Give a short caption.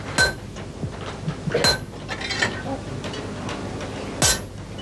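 Small hammer tapping a long steel Husa knife blade.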